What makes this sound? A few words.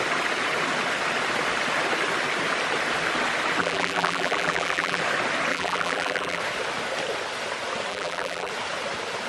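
waterfall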